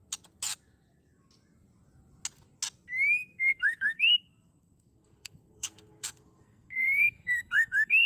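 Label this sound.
bird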